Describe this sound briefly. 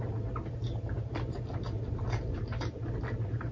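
Close-miked chewing of a mentaiko rice ball wrapped in nori: steady mouth-closed chewing with many small, crisp clicks and wet mouth sounds.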